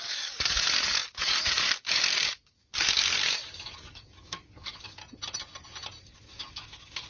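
Cordless drill spinning a wire cup brush against the rusty front wheel hub face, run in four short bursts to scrub off rust before a new brake disc goes on. After that, quieter scraping and light clicks.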